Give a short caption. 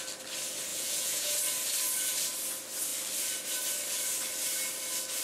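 Paper coffee filter rubbing grapeseed oil over the bare cast iron of a Wagner skillet: a faint, uneven scratchy wiping that swells and fades with each stroke.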